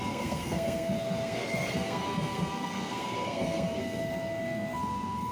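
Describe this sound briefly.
Passenger train passing at close range, hauled by a CC 201 diesel-electric locomotive.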